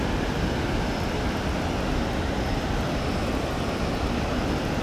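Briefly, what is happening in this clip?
Steady rushing noise of water running through a spillway.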